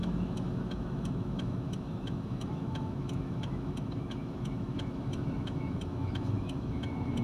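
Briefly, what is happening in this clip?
Taxi cabin: low, steady engine and road rumble.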